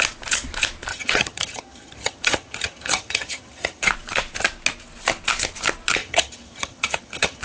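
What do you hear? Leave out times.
A deck of oracle cards being shuffled by hand, the cards clicking against each other in quick, irregular strokes throughout.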